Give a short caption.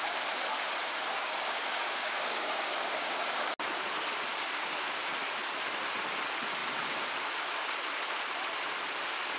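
Water rushing through the slots and gates of a concrete water channel: a loud, even rush.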